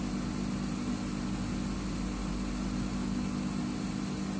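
Steady hum of running machinery: a few constant low tones over an even background noise, unchanging throughout.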